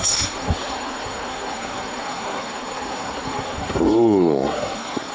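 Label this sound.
hive tool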